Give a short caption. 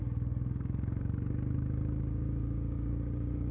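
Kawasaki W650's air-cooled parallel-twin engine, breathing through a POSH W1 full exhaust and heard from the rider's seat.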